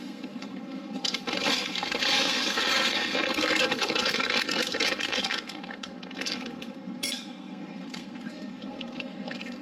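Egg yolk and lemon juice being mixed into whipped egg whites in a bowl: a dense run of clicks and rustling, loudest from about one to five seconds in, then thinning to scattered clicks.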